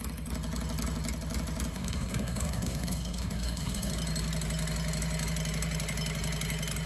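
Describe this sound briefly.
1955 Harley-Davidson Panhead V-twin, with ported heads and an Andrews cam, running on its first heat cycle after a full rebuild. It idles steadily.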